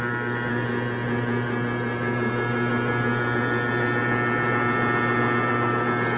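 DC motor driving a belt-and-clutch generator rig, just started and ramping up slowly under its motor drive: a steady hum that grows slightly louder.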